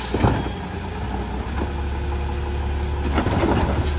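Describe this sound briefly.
Automated side-loader garbage truck working a cart: its diesel engine runs and revs up several times.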